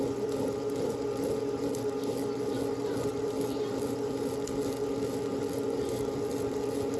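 Tabletop wet grinder running steadily, its two roller stones turning in the rotating stainless steel drum as they grind soaked millet into idli batter.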